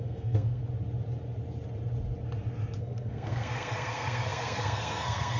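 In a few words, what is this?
hair dryer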